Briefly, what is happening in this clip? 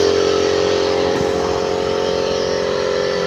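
Machinery running with a steady, even drone.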